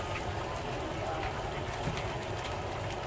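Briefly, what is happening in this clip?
Deep-frying oil sizzling in a wok, a steady crackling hiss, over a low rumble.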